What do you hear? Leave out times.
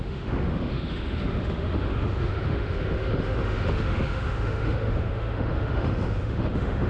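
Wind buffeting the microphone of a moving motor scooter, with the scooter's engine running steadily underneath.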